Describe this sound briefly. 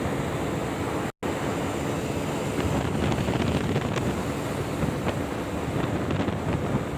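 Motorcycle riding at speed: engine running steadily under heavy wind noise on the microphone.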